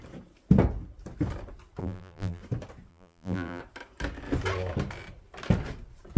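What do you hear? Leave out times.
Footsteps on the bare wooden plank floor of an old cabin's upper storey: about ten heavy, irregular thuds, ringing in the small board-walled room.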